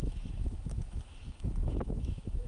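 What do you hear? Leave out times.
Outdoor wind buffeting the microphone.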